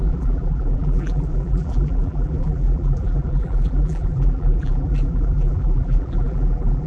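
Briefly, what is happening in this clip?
Car driving, heard from inside the cabin: a steady low engine and road rumble with scattered faint clicks.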